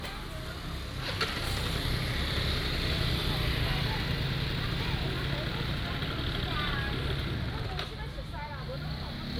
Zhongshan Rd., Hsiao Liouciou Island - Traditional Market
Traditional Market, Traffic Sound
Liuqiu Township, Pingtung County, Taiwan, 2 November 2014, 09:24